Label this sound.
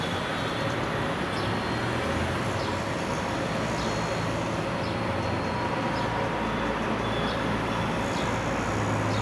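traffic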